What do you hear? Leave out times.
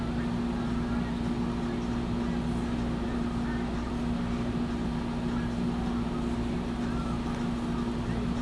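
Steady hum of a stationary Metrolink commuter train, heard from inside a passenger car: a constant low drone with an even rush of noise, and a few faint clicks.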